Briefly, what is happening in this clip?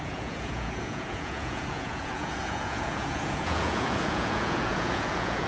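Road traffic noise.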